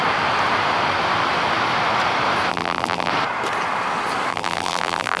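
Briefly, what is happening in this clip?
Steady hiss of road traffic noise.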